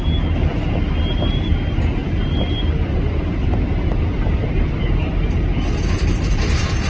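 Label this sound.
diesel engine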